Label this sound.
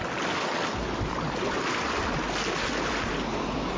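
river water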